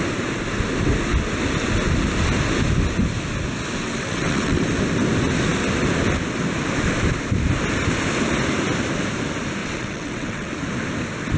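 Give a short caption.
Rough sea surf surging and breaking over shoreline rocks in a continuous washing roar, with wind buffeting the microphone.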